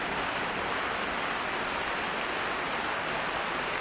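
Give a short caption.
A stadium crowd of thousands applauding, a dense, steady clatter of clapping that neither swells nor fades.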